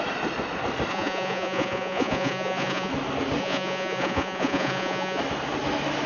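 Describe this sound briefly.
Seibu Shinjuku Line electric commuter train passing close by: a steady rumble of wheels on the rails with a motor hum. It fades a little.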